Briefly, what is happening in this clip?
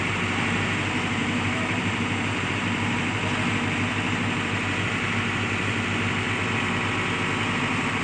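Hyundai compact excavator's diesel engine running as the machine tracks onto a truck bed.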